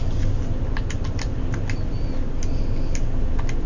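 Keys being pressed in a run of short, irregular clicks as a division is keyed in to work out a voltage, over a faint low hum.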